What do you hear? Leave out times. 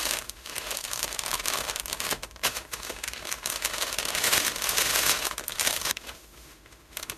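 Plastic mailer bag and the clear plastic bag inside it crinkling and tearing as a parcel is opened by hand.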